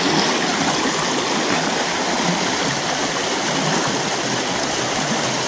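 Shallow stream running fast over rocks, a steady rush of water.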